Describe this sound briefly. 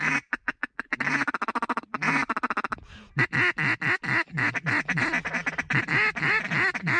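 Duck call blown in long runs of loud quacks and fast strings of short notes, calling to ducks over the marsh.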